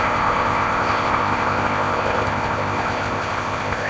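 Quint ladder truck's diesel engine running steadily, powering the hydraulics of its raised aerial ladder.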